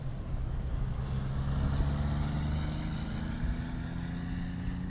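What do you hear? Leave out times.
Diesel semi truck pulling a trailer, working up through its gears: the engine pitch climbs and drops several times. Wind runs on the microphone underneath.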